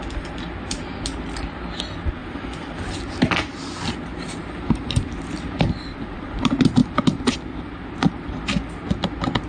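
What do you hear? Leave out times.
Irregular clicks, taps and short scrapes of a small screwdriver and stiff wires being worked into terminal connectors while wiring a relay.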